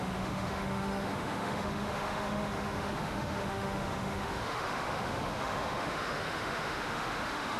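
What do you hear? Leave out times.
Radio-controlled P-51 Mustang model's motor and propeller running in flight, with wind rushing over the onboard camera.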